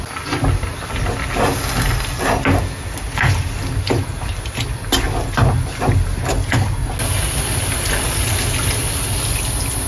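A wooden spatula knocks and scrapes against a frying pan as chunks of pork with garlic are stir-fried, with a few sharper clacks in the first half. About seven seconds in, a steady rush takes over as water is poured from a jug into the pan.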